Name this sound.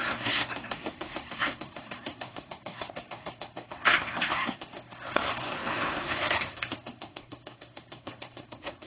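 relay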